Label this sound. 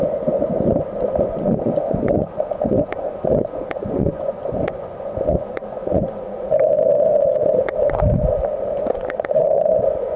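underwater ambience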